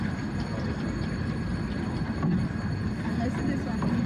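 Train station hall ambience: a steady low rumble with indistinct voices, and one short louder sound about two and a half seconds in.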